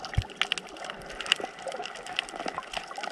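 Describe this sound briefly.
Underwater sound picked up by a camera below the surface: a steady rush and gurgle of water, with many sharp clicks scattered throughout.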